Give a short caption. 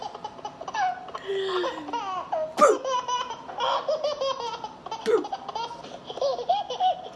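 A woman laughing hard and high-pitched in long runs of giggles.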